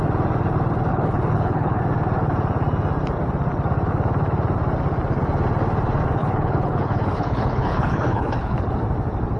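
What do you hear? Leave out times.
Motorcycle engine running at a steady cruise while riding, heard close up from the bike the camera is mounted on, with an even rush of road and wind noise.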